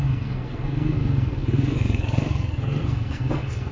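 Motor vehicle engine running close by on a city street, its low hum swelling about a second in and staying loud, with a few light clicks near the end.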